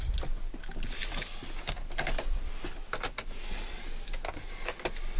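Irregular light clicks and knocks, a few to a second, of small objects being handled inside a truck camper.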